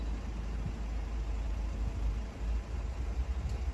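Low, steady rumble of road vehicles idling in the queue at the closed level crossing, with no alarm tones sounding.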